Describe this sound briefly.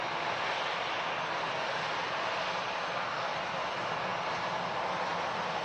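Airliner jet engines running at an airport, a steady, loud rushing sound with a faint low hum underneath and no rise or fall.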